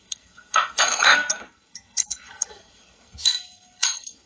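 A few scattered clinks of a steel spoon against a glass mixing bowl, with some light scraping. About three seconds in, a sharp clink leaves a brief ringing note.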